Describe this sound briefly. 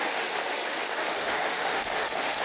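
Audience applauding, a dense steady patter of many hands clapping.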